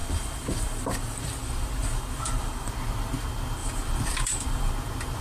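Black plastic kitchen tongs clicking lightly against a plate now and then as a whiting is turned in flour, a few faint ticks with the sharpest one late on.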